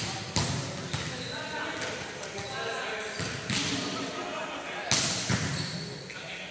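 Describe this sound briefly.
Volleyballs being struck and bouncing in a reverberant indoor sports hall during a warm-up drill.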